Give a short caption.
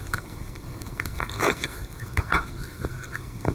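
A miniature schnauzer gnawing a white chew stick: faint, scattered crunches and clicks.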